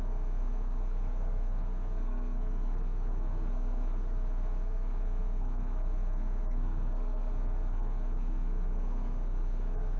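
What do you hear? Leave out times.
Semi-truck's diesel engine idling steadily, a deep, even hum heard from inside the cab.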